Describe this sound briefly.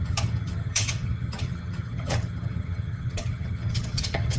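Irregular light clicks and taps of hands and tools working wires and screw terminals inside an electrical breaker panel while a new 50 amp breaker is wired in, over a steady low hum.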